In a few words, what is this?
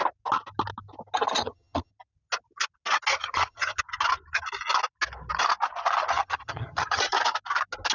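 dishes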